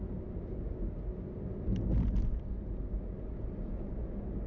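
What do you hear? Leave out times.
Car driving at a steady speed, heard from inside: a steady low rumble of tyre and road noise with a faint engine drone. A few brief clicks break through.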